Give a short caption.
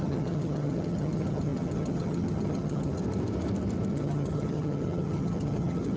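Steady drone of aircraft engines in flight, with a low hum and a fast, even ticking over it, during a close-up pass of a large aircraft dispensing flares.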